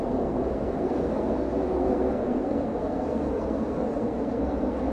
Almada, Portugal - Bridge cars and birds
Sounds of cars crossing the Tagus (tejo) river through bridge, a train and nearby birds. Recorded with a MS stereo set (AKG CK91/94) into a Tascam dr-70d.
18 March 2015, 11:42